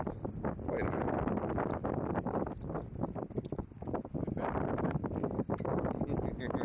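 Wind buffeting the microphone, with indistinct voices of people talking nearby.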